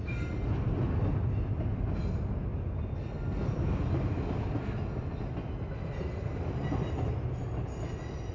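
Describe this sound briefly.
Freight train rolling past, a loud steady rumble of wheels on rail, with faint high-pitched wheel squeals that come and go.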